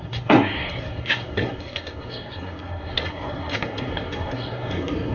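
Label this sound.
tool handling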